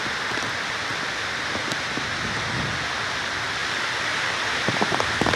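Heavy typhoon rain pouring steadily, driven by strong wind, in a dense even hiss. A few short sharper sounds come near the end.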